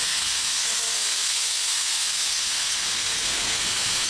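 Steady, loud hiss of steam escaping from JNR Class 8620 steam locomotive No. 8630.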